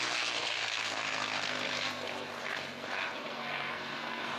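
P-51D Mustang's Packard Merlin V12 engine running hard as the fighter flies overhead. Its pitch drops just as it passes, loudest in the first second, then holds a steady drone.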